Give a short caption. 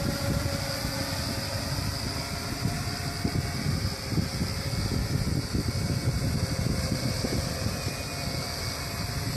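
Custom six-rotor hexacopter's motors and propellers whirring steadily as it descends to an automatic landing under its altitude geofence failsafe, over a gusty low rumble of wind on the microphone.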